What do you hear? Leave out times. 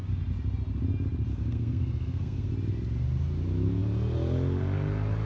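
Motorcycle engines running close by, a low, pulsing engine sound throughout.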